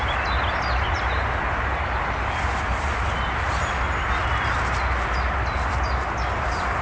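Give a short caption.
Steady outdoor background hiss with small birds chirping faintly now and then.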